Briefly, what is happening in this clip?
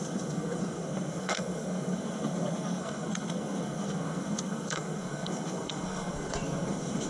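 Open-field ambience with scattered faint ticks.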